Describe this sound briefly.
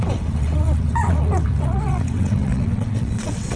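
Newborn pit bull puppies, five days old, squeaking and whimpering in short high chirps.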